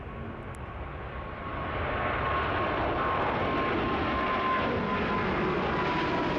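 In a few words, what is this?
jet airliner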